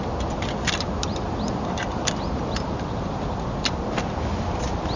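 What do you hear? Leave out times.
A folding knife cutting and trimming a thin strip of aluminium foil on a wooden stump, with scattered small crinkling and scraping clicks, a few sharper than the rest, over a faint steady background hiss.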